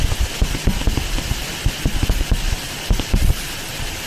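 Pen stylus tapping and scratching on a tablet surface while handwriting: an irregular run of sharp taps, several a second, thinning out near the end.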